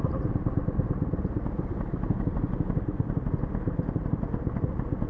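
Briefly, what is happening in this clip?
Go-kart engine running hard, heard close up from on board the kart, its note rising and falling through the corners.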